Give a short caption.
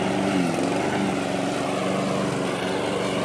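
Walk-behind gasoline lawn mower engine running steadily under load while cutting grass.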